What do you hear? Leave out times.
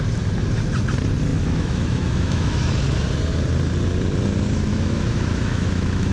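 BMW R1250 RT's boxer twin engine running as the bike pulls away and gets under way.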